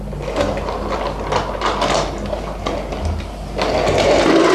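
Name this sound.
water tap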